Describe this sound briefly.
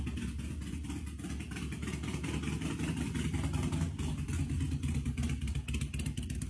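Harley-Davidson Road Glide's V-twin engine running with a steady low rumble.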